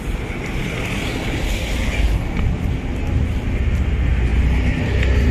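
Street traffic with a heavy low rumble from vehicles and wind on the microphone, and a hiss that swells and fades about one to two seconds in.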